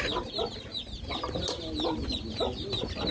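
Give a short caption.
A flock of chickens clucking and pecking feed off a sack spread on the ground: a steady stream of small taps under a run of short high calls.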